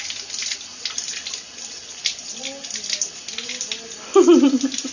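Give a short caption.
Bathtub faucet running a thin trickle onto the tub floor, with irregular splashing drips.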